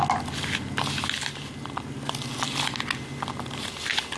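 Steel spoon stirring diced raw mango coated in chilli powder and salt in a plastic bowl: irregular clicks and scrapes of the spoon against the bowl and the mango pieces.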